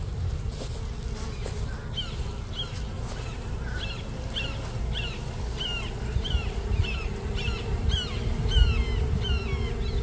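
Honeybees buzzing in a steady hum around an open hive over a low rumble. From about one and a half seconds in, a bird repeats a short falling chirp, about one and a half times a second.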